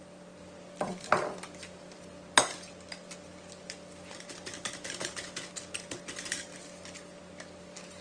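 A few dull knocks and one sharp click, then a run of faint light taps, over a steady low hum.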